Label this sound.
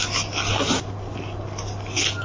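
tent fabric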